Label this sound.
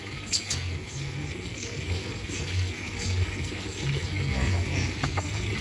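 chick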